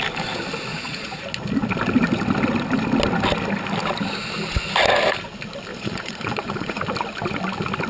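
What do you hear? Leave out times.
Scuba diver's regulator breathing, heard underwater.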